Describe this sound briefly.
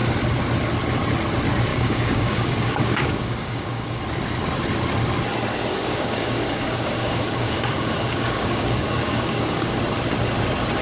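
Chicken, bell peppers and onions sizzling steadily in a nonstick frying pan while being stirred with a wooden spatula, with a steady low hum underneath. Now and then the spatula taps the pan.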